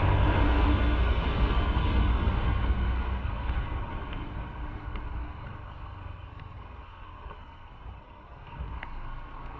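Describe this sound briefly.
Motorcycle being ridden, engine running under way.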